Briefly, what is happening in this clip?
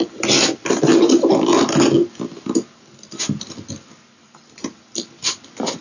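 Cardboard packaging handled by hand: irregular rubbing and scraping of card against card, with longer sliding swishes as the inner box is drawn out of the outer box, and scattered light knocks and taps of the box on a wooden table.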